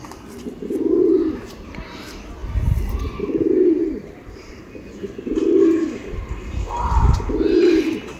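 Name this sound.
pigeon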